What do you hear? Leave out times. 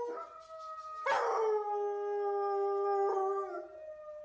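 A dog howling.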